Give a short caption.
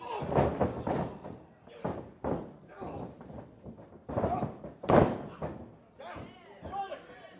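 Thuds and slams of wrestlers' bodies hitting the ring mat, irregular and scattered.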